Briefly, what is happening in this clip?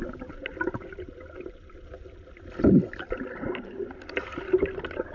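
Water sloshing and gurgling against a fishing boat's hull, with irregular knocks and thumps.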